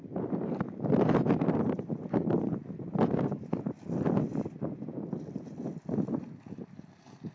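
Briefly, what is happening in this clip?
Wind buffeting a phone microphone in loud, irregular gusts.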